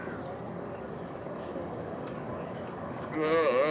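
A roped calf bawls once near the end, a short wavering call, as it is held down and tied, over a steady background hiss.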